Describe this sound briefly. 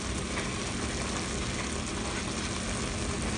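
Ground meat sizzling steadily as it fries in olive oil and butter in a pot.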